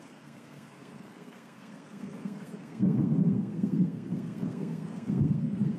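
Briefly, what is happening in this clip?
Steady rain falling.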